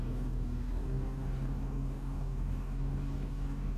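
Car driving at a steady speed: an even engine hum over a continuous low road rumble.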